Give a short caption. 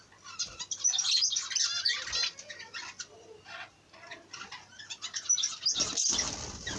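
A flock of budgerigars chattering: a dense, continuous stream of high chirps and warbles from many birds at once.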